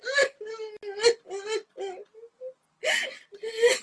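A woman crying hard: broken, high-pitched whimpering sobs, then two long, ragged breaths near the end.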